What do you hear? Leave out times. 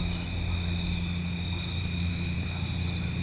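Insect chorus of crickets trilling steadily.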